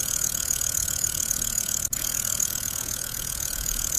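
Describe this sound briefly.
Fidget spinner's bearing whirring steadily, a short recording looped.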